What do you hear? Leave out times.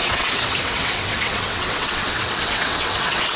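Chicken pieces in sauce sizzling in a wok, a steady crackling hiss. A spatula scrapes and knocks against the pan now and then as the pieces are turned.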